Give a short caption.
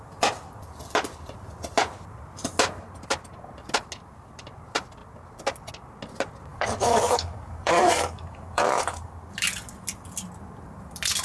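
Chef's knife chopping a carrot on a cutting board.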